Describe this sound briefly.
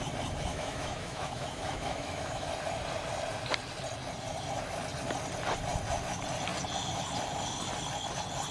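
Horse drinking from an automatic waterer bowl.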